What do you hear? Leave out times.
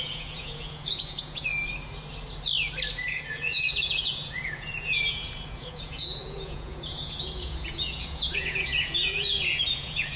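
A dense chorus of small birds chirping and singing without a break, many short high calls and trills overlapping.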